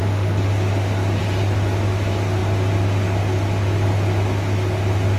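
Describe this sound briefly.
Steady low mechanical hum with a faint even hiss, unchanging throughout.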